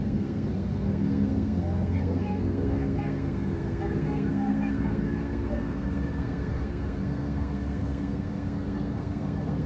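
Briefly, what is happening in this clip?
Outboard motor of a small boat running steadily on the flooded river, a low even engine hum.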